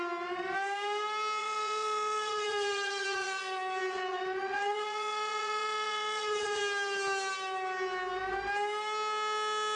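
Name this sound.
siren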